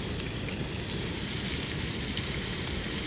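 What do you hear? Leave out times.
Razor clam meat, onions and garlic sizzling steadily in a skillet on a camp stove.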